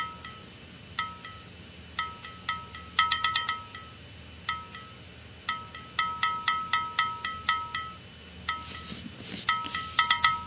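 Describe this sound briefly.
A measuring spoon clinking again and again against a dye bottle's rim as dye powder is tapped off into the premix solution. Each tap rings briefly, and the taps come in quick clusters with short pauses between.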